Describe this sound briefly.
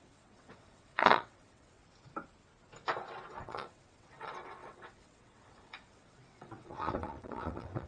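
Scattered metallic clicks and clinks of hand tools and small metal fittings being handled while bolting the bandsaw together. The clicks come in quick clusters.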